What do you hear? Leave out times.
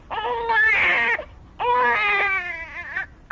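A child crying and sobbing.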